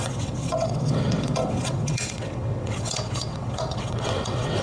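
Scattered light plastic clicks and taps as a coil-pack electrical connector is worked onto an ignition coil, a connector whose retaining clip has come off.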